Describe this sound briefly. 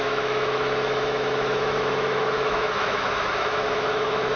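Ford Shelby GT500's supercharged V8 cruising at a steady engine speed, heard from inside the cabin with road and tyre noise.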